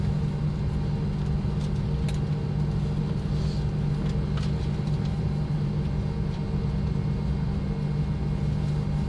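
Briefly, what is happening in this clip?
Steady cabin drone inside a McDonnell Douglas MD-90 standing on the taxiway, its rear-mounted IAE V2500 turbofans idling, with a constant low hum and a few faint ticks.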